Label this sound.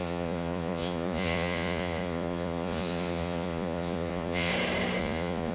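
breathing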